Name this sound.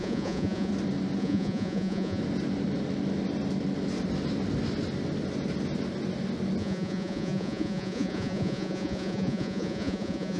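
bus engine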